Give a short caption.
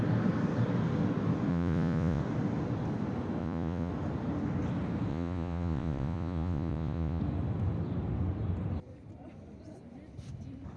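Calgary Transit CTrain light-rail train running past along the platform.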